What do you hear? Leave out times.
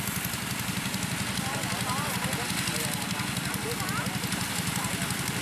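Kubota rice combine harvester's diesel engine running steadily at close range, a fast, even low chug, with faint voices in the background.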